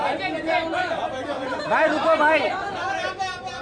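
Chatter of several voices talking and calling out over one another: photographers shouting to the person they are shooting.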